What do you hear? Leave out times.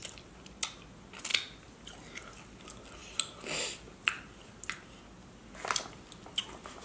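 Close-up crunching and chewing of Dorito tortilla chips loaded with cheese and lettuce.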